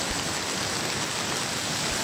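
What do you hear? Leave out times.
Loud, steady rush of a river in flash flood: a muddy torrent of floodwater surging down its channel.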